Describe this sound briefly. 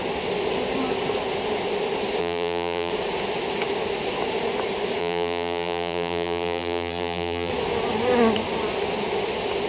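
Honeybees buzzing steadily in a dense mass around an open hive, with single bees now and then flying close past with a rising and falling drone.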